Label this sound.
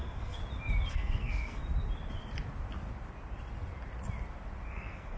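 birds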